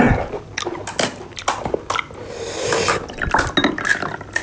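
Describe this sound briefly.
Two people crunching and chewing pani puri, the crisp hollow fried shells cracking as they are bitten, in irregular crackles with a few louder bites.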